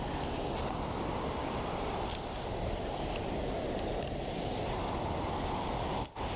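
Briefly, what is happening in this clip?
Steady rushing roar of a waterfall, with wind noise on the microphone.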